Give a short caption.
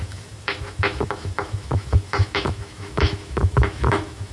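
Chalk writing on a chalkboard: faint, irregular light taps and short strokes of the chalk against the board, many in quick succession.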